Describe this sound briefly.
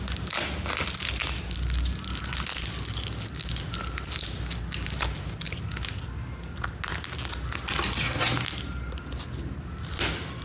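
Slime being squeezed out of soft plastic containers and worked by hand: crinkling plastic with sticky, crackling clicks.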